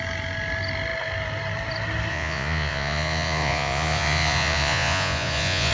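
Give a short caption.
An HBU-20 diesel locomotive approaching, its engine rumble growing steadily louder. A thin, wavering high tone runs over the rumble.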